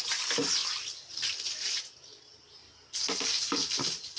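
Soapy water being tipped out of a plastic basin and splashing onto a stone floor, with sharp knocks of the plastic tub against the floor about half a second in and twice more near the end.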